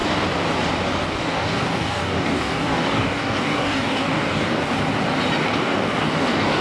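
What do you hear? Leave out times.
Double-stack container freight train rolling past, its well cars' wheels clattering steadily over the rail joints, heard from inside a car.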